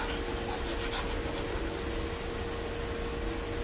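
Low background hiss from the recording with a faint steady hum, and soft breathing close to the microphone in the first second or so.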